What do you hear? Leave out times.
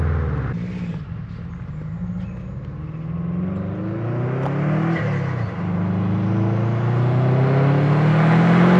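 Turbocharged Subaru Impreza GT's flat-four engine and loud aftermarket exhaust revving. The pitch rises and falls several times.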